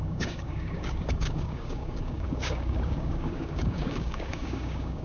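Wind buffeting the microphone over a steady low rumble from the boat on open water, with a few short sharp clicks and knocks scattered through.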